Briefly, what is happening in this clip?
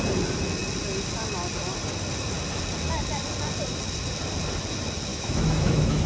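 Large four-point contact ball slewing bearing being turned by hand, its steel balls rolling in the raceway with a steady rolling noise.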